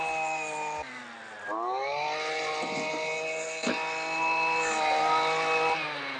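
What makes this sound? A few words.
small engine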